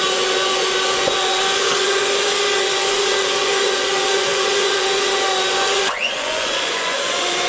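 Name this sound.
hand mixer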